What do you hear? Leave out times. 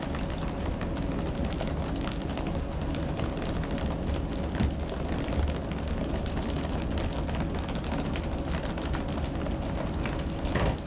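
A boat engine running steadily under a wash of wind and water noise, with a strong low rumble.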